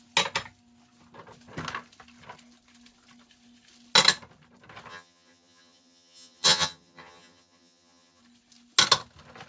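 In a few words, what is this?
dishes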